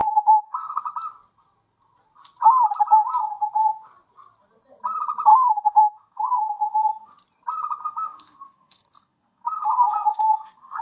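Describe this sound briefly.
Several zebra doves (perkutut) cooing in turns: short phrases of quick fluttering notes that step down in pitch, repeated with brief pauses.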